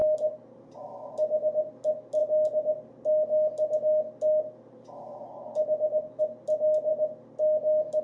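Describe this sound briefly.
Morse code (CW) from an amateur radio transceiver: a steady mid-pitched tone keyed on and off in dots and dashes, with band noise hissing in some of the pauses between characters and faint clicks.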